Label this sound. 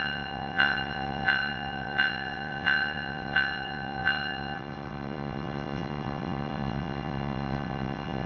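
train bell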